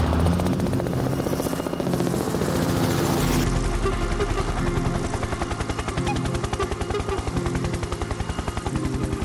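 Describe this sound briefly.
Race car engine revving hard as it drives past on the ice track, its pitch climbing and dropping through gear changes.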